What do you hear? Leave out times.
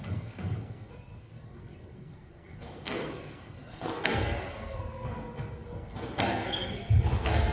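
Squash balls smacking off rackets and court walls, a string of sharp irregular impacts echoing around a large hall.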